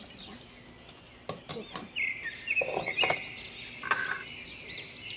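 Small birds chirping over and over in quick rising-and-falling notes, with a few sharp clicks and knocks in the middle from scissors snipping open a cream pack and the pack and steel bowl being handled.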